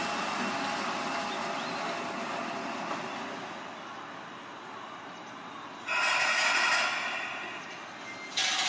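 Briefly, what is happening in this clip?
Seibu 8500 series 'Leo Liner', a rubber-tyred automated people mover, running along its concrete guideway and fading as it draws away.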